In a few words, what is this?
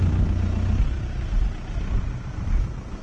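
engine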